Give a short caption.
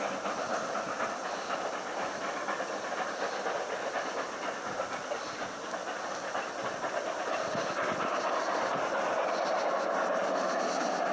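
Steam-hauled retro train moving away along the line.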